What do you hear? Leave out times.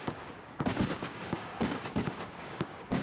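A 50-shot, 50 mm fireworks cake (Shellscape SCB8040, gold sword with blue pistil) firing shot after shot.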